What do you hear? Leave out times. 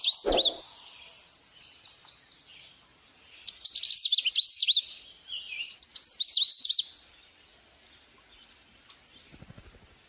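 Birds chirping and trilling in short bursts.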